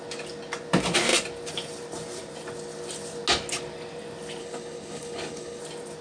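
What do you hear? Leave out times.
Wooden spoon stirring and scraping a thick flour-and-milk roux in a nonstick skillet, a faint wet working sound.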